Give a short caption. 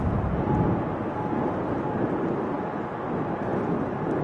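Wind buffeting the microphone, a steady gusty rumble.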